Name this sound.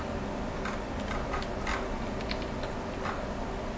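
computer keyboard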